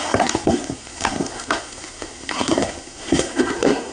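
Hands opening a cardboard box lid and pulling out a flat packaged item: a string of light knocks, taps and rustles of cardboard and packaging, with the sharpest knocks about two-thirds of a second in and near the end.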